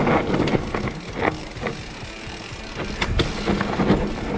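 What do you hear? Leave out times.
Mountain bike being ridden over rough trail: an uneven rumble and rattle with frequent sharp knocks, and wind buffeting the microphone.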